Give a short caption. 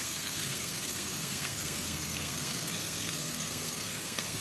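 Flour-coated chicken pieces deep-frying in hot oil in a wok: a steady sizzle with scattered pops and crackles.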